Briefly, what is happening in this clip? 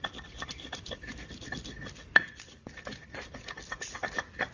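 Stone pestle grinding wet chilli spice paste in a stone mortar (ulekan and cobek): continuous gritty rubbing and scraping, broken by frequent sharp knocks of stone on stone. The harder knocks leave a brief high ring.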